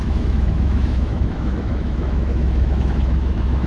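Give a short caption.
Steady wind buffeting the microphone, a constant low rumble with a hiss above it and no rhythm or engine note standing out.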